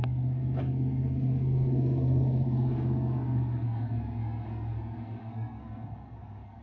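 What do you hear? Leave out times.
A road vehicle passing close by.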